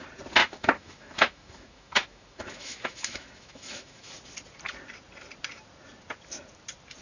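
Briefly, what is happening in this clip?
Hand work on the enlarger's electrical wiring and small parts: irregular clicks and taps.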